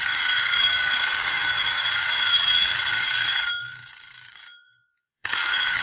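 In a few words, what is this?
alarm clock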